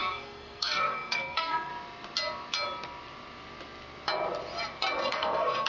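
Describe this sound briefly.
A string of irregular sharp metallic clinks and clanks, each ringing briefly at much the same pitches.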